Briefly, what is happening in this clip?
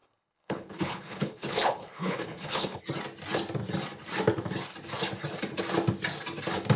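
Metal bench plane shaving a wooden beam by hand.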